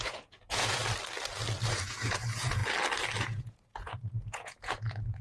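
Crinkly cellophane and plastic packaging rustling as goods are pulled out of a gift hamper: a dense stretch of about three seconds, then scattered crackles.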